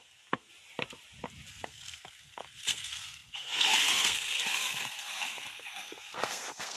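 Light clicks for the first few seconds, then from about halfway a loud, hissing rush as the ZD Racing ZMT10 RC monster truck is driven off across grass and dry leaves, its electric motor running and its tyres throwing up debris.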